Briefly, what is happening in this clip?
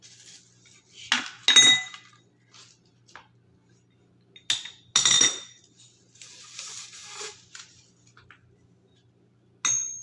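Metal tube sections of a floor-standing phone holder stand clinking and knocking against each other as they are handled.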